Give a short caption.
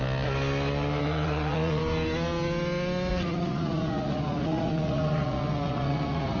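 Small-displacement motorcycle engine being ridden, its revs rising and falling again and again through the gears and throttle.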